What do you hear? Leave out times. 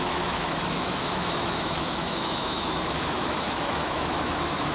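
Rubber-tyred Santiago Metro Line 2 train running: a steady rolling rush with faint whining tones from the traction motors.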